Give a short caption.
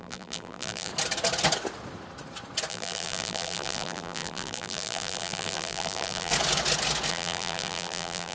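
Two North American T-6 Texans' nine-cylinder Pratt & Whitney R-1340 radial engines being started. They cough and pop irregularly as they catch.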